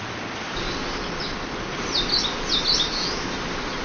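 Small birds chirping: a couple of quick runs of short high chirps over a steady outdoor background hiss.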